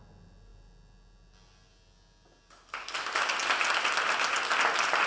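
A last low note rings out at the start and fades away; about three seconds in, the audience breaks into loud applause that keeps going.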